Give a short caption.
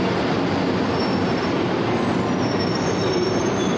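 E2 series Shinkansen standing at a station platform: a steady wash of train and platform noise.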